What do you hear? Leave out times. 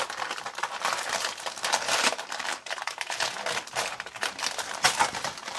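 Plastic instant-noodle packaging crinkling and crackling as hands handle the opened bag and dig the sachets out of it, on and off with a few short pauses.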